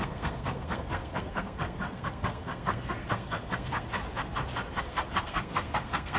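Steam locomotive working, its exhaust chuffing in a quick, even rhythm over a low rumble.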